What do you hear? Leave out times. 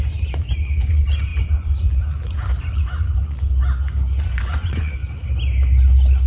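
Small birds chirping on and off over a steady low rumble.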